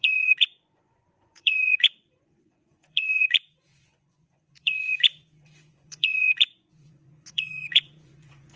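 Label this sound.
songbird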